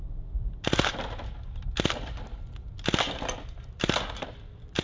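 A CO2-powered full-auto BB gun, an MP40 replica, fires five short bursts of a few shots each, about one burst a second.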